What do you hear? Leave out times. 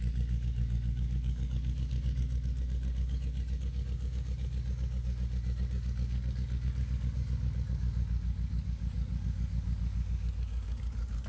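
Chevrolet 350 small-block V8 in a 1974 Chevy K20 4x4 pickup idling steadily, with an even, regular exhaust pulse.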